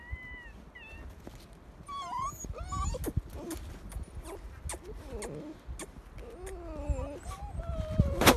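Husky puppies whining and whimpering: several high, wavering cries that slide up and down in pitch, with a few short clicks and a loud knock near the end.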